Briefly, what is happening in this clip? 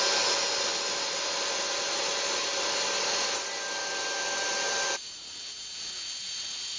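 CNC milling spindle running and an end mill cutting slots into a plate: a loud steady whine over grinding cutting noise.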